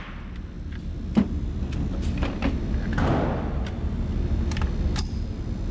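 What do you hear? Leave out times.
Gunshots at a shooting range.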